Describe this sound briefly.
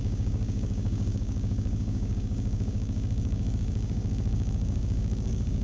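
Dirt-track stock car engine running at a steady idle, heard from inside the car.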